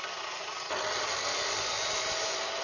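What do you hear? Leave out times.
Electric grinder's abrasive wheel grinding the steel teeth of a bicycle freewheel sprocket, a loud hissing rasp.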